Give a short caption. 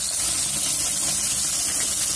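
Flour-and-egg-coated pork chop frying in hot oil.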